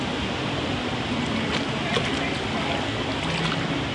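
Fast-flowing water-park river current rushing and churning around a floating person, a steady wash of water noise with a few small splashes around the middle.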